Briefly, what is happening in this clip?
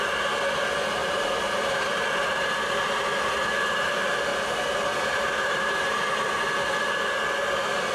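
Black & Decker heat gun running continuously, a steady rush of hot air with a steady whine from its fan motor, heating a Perspex sheet to soften it for bending.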